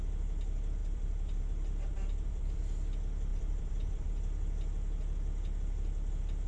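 Truck engine idling steadily, a low, even rumble heard from inside the cab.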